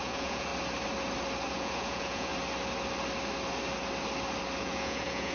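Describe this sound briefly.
Engine-driven disc wood chipper running steadily while bamboo poles are fed into it.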